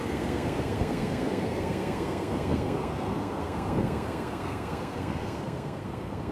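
Ocean surf breaking and washing up a beach in a steady, continuous rush.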